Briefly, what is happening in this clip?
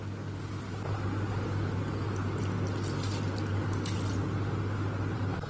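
Mutton broth and rice simmering in a pan: a steady bubbling hiss over a low hum.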